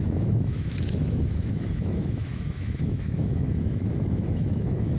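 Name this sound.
wind noise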